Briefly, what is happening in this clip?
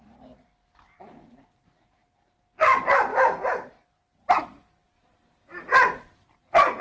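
Sarplaninac and Shar-Pei dogs barking and growling as they wrestle in play.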